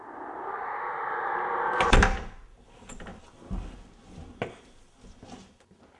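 A front door slammed shut about two seconds in: a loud bang with a deep thump, after a rising swell of noise that builds for about two seconds. Several lighter knocks and clicks follow.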